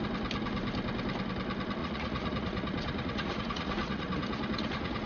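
Small fishing boat's engine idling steadily, with a few light clicks and knocks as a lobster pot is handled on deck.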